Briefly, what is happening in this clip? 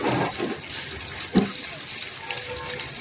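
Garden hose spraying water onto a car's bodywork and windows, with splashing.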